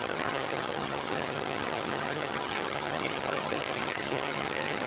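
Steady rushing of river water pouring over a broad rock cascade into a pool. One brief low thump comes a little past the middle.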